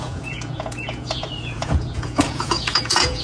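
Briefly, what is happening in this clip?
Metal tool clinks and clicks from a socket and breaker bar, lengthened with a cheater pipe, being fitted and worked on the brake caliper bracket bolts to break them loose.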